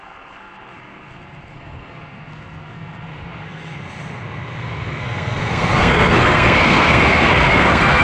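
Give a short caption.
Siemens Velaro RUS "Sapsan" high-speed electric train going by at speed.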